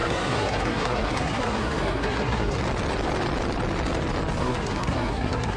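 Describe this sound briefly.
Steady rush of wind on the camera's microphone at road speed, with vehicle engine noise mixed in underneath.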